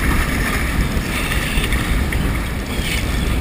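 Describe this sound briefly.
Low, steady wind rumble on the microphone, with faint water noise around a small boat.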